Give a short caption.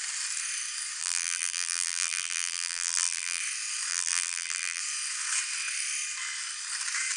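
Philips S9000 rotary electric shaver running steadily as it is worked in small circles over week-old stubble on the neck, cutting the hairs.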